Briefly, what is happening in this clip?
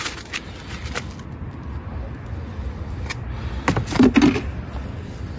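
A plastic bowl of damp ferrous sulphate crystals being tilted and handled.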